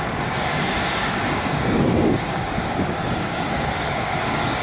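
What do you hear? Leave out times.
Airbus A380-800's four turbofan engines at low thrust as the airliner taxis along the runway: a steady jet whine over a rumble.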